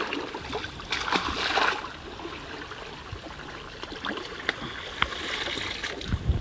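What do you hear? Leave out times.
Shallow pond water splashing as a person wades and pushes a woven basket through it, in several bursts.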